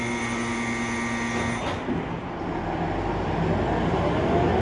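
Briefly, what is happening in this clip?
Ikarus 280 bus interior.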